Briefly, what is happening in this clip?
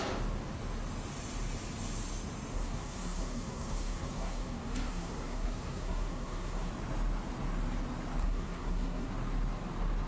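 Corn drying plant machinery running.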